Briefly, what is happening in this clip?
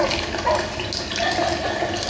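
Water running and gurgling, with short wavering bubbling tones and a few small drips, from a horror short film's soundtrack.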